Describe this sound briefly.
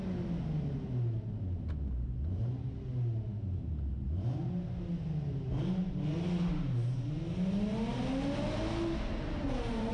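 Acura TL's V6 at full throttle with a cracked exhaust flex pipe, heard from inside the cabin.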